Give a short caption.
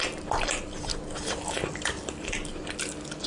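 Close-miked chewing and biting of a man eating rice and roast chicken curry with his hand: many short wet smacks and sharp clicks from mouth and fingers, scattered unevenly.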